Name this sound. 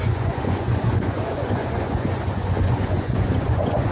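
footsteps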